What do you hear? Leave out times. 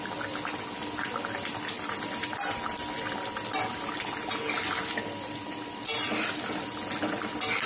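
A steel spatula stirring fish curry in a metal kadai, knocking sharply against the pan several times.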